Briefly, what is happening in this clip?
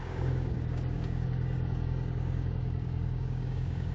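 Yamaha FZ6R's 600 cc inline-four engine running at a steady engine speed.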